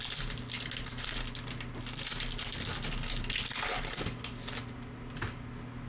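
Foil trading-card pack wrapper being crinkled and torn open by hand, in several bursts of crackling, followed by a couple of light ticks.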